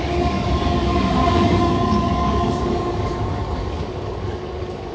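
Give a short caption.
LHB passenger coaches rolling slowly past on the rails, ending with the luggage, brake and generator car.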